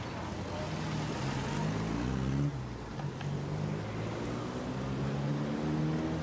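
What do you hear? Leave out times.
Motor vehicle engine pulling along the road, its pitch climbing as it accelerates and dropping back at each gear change several times, over steady road noise.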